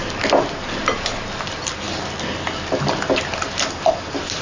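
Silicone spatula stirring a thick yogurt-and-gram-flour marinade in a glass bowl: faint wet stirring with scattered light clicks and scrapes against the glass.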